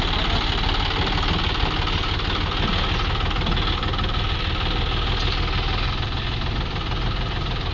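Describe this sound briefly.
John Deere 5050E tractor's three-cylinder diesel engine running steadily under load as its front dozer blade pushes soil.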